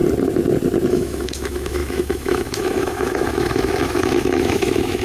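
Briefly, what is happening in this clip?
Long fingernails scratching and tapping on a worn hardback book cover, held close to a binaural ear microphone. The scratching is dense and continuous, with scattered sharp clicks of the nails.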